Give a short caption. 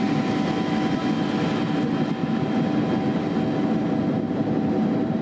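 Helicopter in flight heard from inside the cabin: a loud, steady drone of engine and rotor with steady humming tones. A higher hiss comes and goes several times over it.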